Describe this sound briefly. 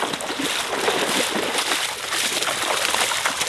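Legs wading through shallow river water at a walking pace.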